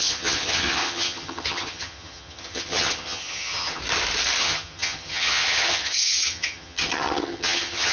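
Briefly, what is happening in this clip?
A plastic-wrapped cardboard shipping box being slit open with a utility knife and its flaps pulled back: a run of irregular crackles, scrapes and tearing rustles.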